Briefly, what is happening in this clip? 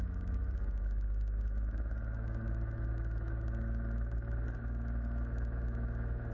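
Cozy Mk4's pusher engine and propeller droning steadily, heard inside the cockpit.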